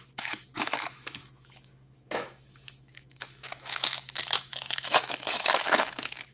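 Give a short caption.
Packaging of a hockey card box and its foil packs crinkling and tearing as the box is opened and the packs are ripped open, in bursts with short pauses.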